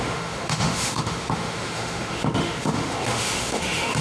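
Heavy butcher's cleaver chopping through goat ribs on a wooden chopping block: about nine sharp strikes at an uneven pace.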